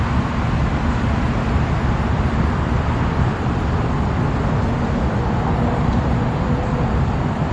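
Steady outdoor ambient noise: a constant low rumble with hiss that does not change.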